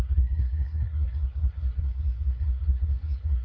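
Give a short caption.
Low, pulsing rumble of a GE C40-9W diesel locomotive's 16-cylinder engine running as the locomotive pulls away down the track.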